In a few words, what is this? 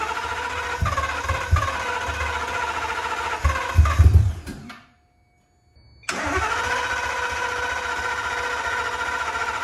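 engine starter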